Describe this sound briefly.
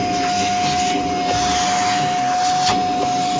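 Vacuum cleaner running steadily with a high motor whine and rushing hiss as its hose nozzle sucks up metal filings and grit.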